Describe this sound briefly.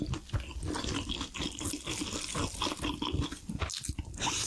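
Crunching bites and chewing of sauce-coated fried chicken: a dense run of crisp crackles, broken by a couple of short pauses.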